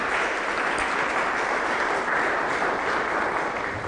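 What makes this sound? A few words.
applause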